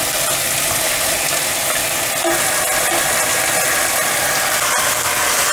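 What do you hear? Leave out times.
Chopped chicken pieces sizzling and frying in hot oil in a clay pot while being stir-fried with chopsticks.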